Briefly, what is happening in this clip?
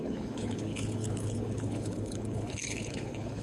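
Supermarket ambience: a steady low hum, a few sharp clicks and knocks from handling and walking, and faint voices in the background.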